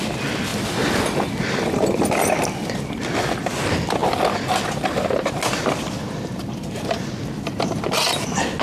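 Hand tools being handled: scattered light clicks and rustles, with a few sharper clicks about five and a half seconds in and near the end, as allen keys are picked out and tried for size on a small bolt.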